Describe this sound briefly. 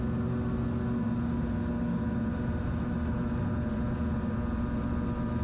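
Deck crane's hydraulic drive running steadily.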